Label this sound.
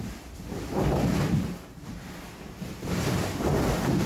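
rug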